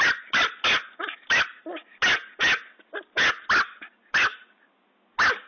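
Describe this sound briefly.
Norfolk Terrier puppy digging in soil.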